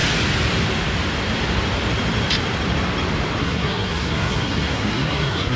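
Steady city street traffic noise at a busy pedestrian crossing, with one short sharp click about two seconds in.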